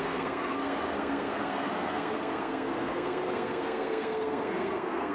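Several race truck engines running at speed around a dirt oval, their pitches rising and falling as they circle the track.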